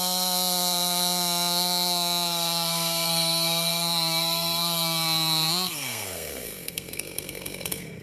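Ported Jonsered 670 Super two-stroke chainsaw held at full throttle while cutting through a log, running at a steady high pitch. About five and a half seconds in, the revs fall away as it comes out of the cut, and the sound cuts off suddenly near the end.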